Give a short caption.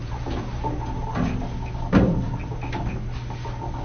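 Scattered light knocks and rustles.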